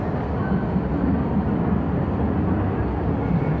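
Steady outdoor city background noise: an even low rumble, with faint voices in the distance for a moment in the middle.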